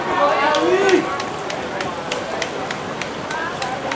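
Indistinct voices of people talking at a distance, with scattered faint sharp clicks.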